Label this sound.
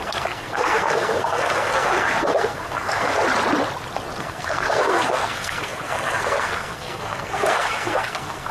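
waves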